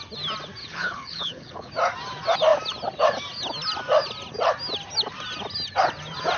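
A feeding flock of ducks and chickens calling: constant high peeping from ducklings and chicks, with a string of louder clucks and quacks from about two seconds in.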